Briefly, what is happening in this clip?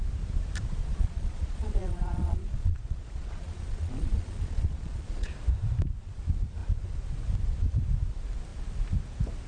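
Wind buffeting the microphone, a continuous low, gusting rumble, with brief muffled snatches of voices now and then.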